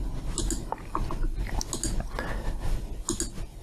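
Computer mouse button clicking: a few light, scattered clicks as the play button of a Photoshop action is pressed again and again.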